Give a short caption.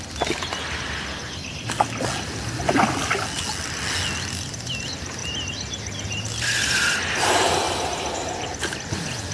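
Hooked grass carp splashing and thrashing at the water's surface while being played on a fishing line: irregular splashes and sloshing, several separate surges.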